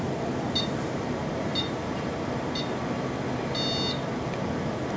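The ERG colour dome's warning chime: three short high beeps about a second apart, then one longer beep, signalling that a flash of light is about to fire.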